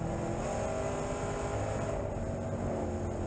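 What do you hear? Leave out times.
A B-Modified dirt track race car's V8 engine, heard from inside the cockpit while lapping. Its pitch rises and falls several times as the car accelerates and backs off.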